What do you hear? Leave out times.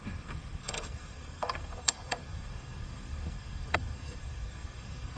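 Light metal clicks and taps of locking pliers and a wrench on the front air strut's valve fitting as it is gripped to be cracked loose.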